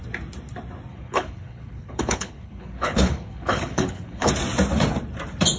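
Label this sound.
metal knocking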